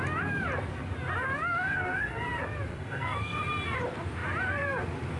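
Newborn Labrador puppies crying: a quick run of high, mewing cries that rise and fall in pitch, one after another. A steady low hum runs underneath.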